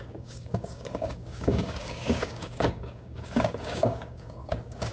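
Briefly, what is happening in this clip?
Scattered light clicks, knocks and rubbing of plastic and rubber as gloved hands fit the rubber intake duct onto the top of a car's plastic air filter box.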